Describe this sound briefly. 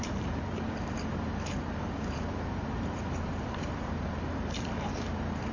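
Close-miked eating sounds: chewing.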